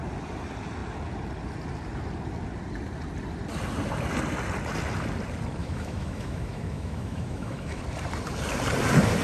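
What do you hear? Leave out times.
Small waves washing onto a rocky, sandy shore, with wind on the microphone.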